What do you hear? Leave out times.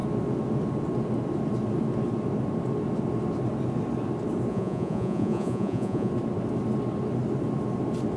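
Airliner cabin noise in flight: the steady roar of the engines and rushing air.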